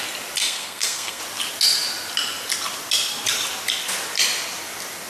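Eating sounds: a run of short, sharp clicks and taps at uneven spacing, about ten in five seconds, a few with a brief high ring, as a person eats a dish of rat stewed in coconut milk.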